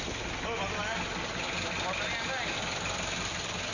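1993 Isuzu Panther diesel engine idling steadily.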